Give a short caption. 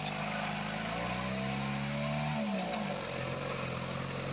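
Off-road Jeep's engine revving under load, heard from inside the open cabin.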